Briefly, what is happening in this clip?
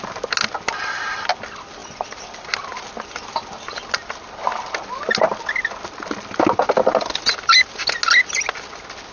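Hands squeezing and rubbing spice-coated raw chicken breasts on a ceramic plate: irregular wet squelches and sharp clicks.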